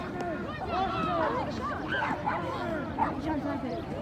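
Distant, indistinct voices of several people calling and talking at once across an open rugby field, with no single loud sound.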